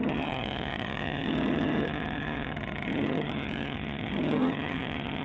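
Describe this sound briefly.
KTM 50 two-stroke dirt bike engine running at low revs.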